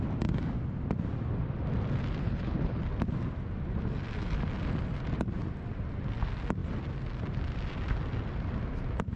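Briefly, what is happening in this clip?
Fireworks bursting: scattered sharp bangs and cracks, about eight in all, over a steady rushing noise.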